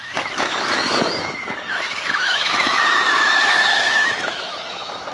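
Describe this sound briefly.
Electric RC racing trucks running on a dirt track.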